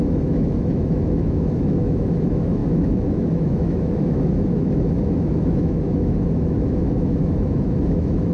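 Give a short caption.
Steady cabin noise inside an Airbus A321-231 in flight: the drone of its IAE V2500 turbofan engines mixed with the rush of air over the fuselage, with a low, even hum that holds its pitch.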